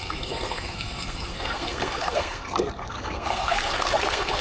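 Small waves lapping and trickling against the rocky shoreline, with faint clicks and a whir from a spinning reel being slowly wound in.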